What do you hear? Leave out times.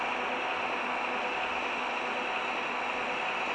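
Electric hydraulic drive of 1:14-scale RC construction models working, a steady machine whine.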